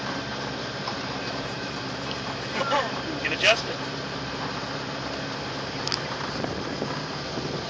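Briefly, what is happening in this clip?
Engine of the vehicle towing the ride running steadily at a low, even pitch, heard from inside the towed cabin as it rolls along, with brief voices now and then.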